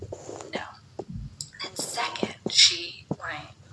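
A woman speaking softly, close to a whisper.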